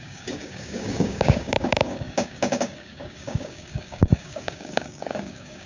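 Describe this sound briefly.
Handling noise.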